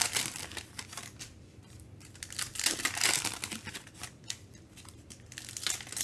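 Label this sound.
card pack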